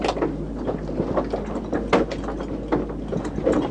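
Sailing yacht's deck gear clicking and knocking irregularly as the boat comes about, with one sharp, loud knock about two seconds in.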